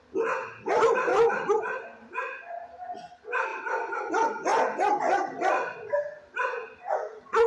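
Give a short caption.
Kennelled dogs barking.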